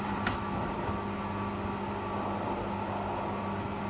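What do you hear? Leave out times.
JR 201 series chopper-controlled electric train running between stations, heard from inside the car: a steady rumble with a constant electrical hum, and a few brief clicks.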